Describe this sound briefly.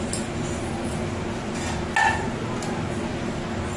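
Metal kitchenware clinking and scraping as cooked kalakand is turned out of an iron kadai into a steel plate, with a spatula against the pan. A few sharp clinks stand out over a steady low hum.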